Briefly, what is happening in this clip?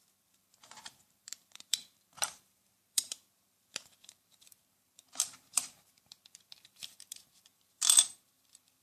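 Plastic Lego and Mega Bloks pieces clicking and rattling as they are handled and pressed together. The clicks come at an irregular pace, with a few louder snaps.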